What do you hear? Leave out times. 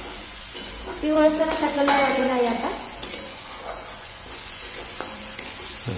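A steel spatula stirring and scraping an onion, tomato and peanut masala frying in oil in a steel kadhai, with a steady sizzle and a few sharp clinks of the spatula against the pan.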